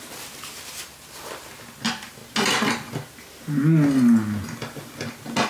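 A low, closed-mouth 'mmm' of enjoyment from someone chewing durian, falling in pitch, about three and a half seconds in. Before and after it come a few short clicks and smacks of eating and of utensils on plates.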